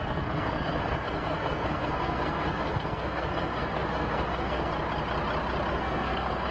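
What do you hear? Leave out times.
Caterpillar 3406 14.6-litre inline-six diesel of a 1983 Ford LTL9000 semi truck idling steadily.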